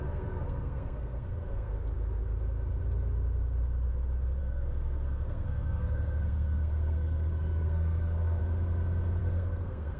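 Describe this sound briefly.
Semi-truck's diesel engine running under way, heard from inside the cab as a steady low drone with road noise.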